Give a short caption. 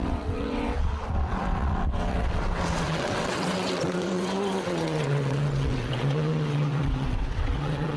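Rally cars driven flat out on gravel, one after another, engines revving up and dropping back through gear changes, with gravel and dust thrown from the tyres.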